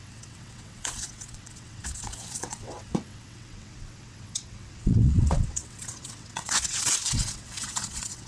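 Plastic shrink wrap being torn open and crinkled off a Blu-ray case, with knocks from handling the case and a low thump about five seconds in; the crinkling is densest in the last couple of seconds.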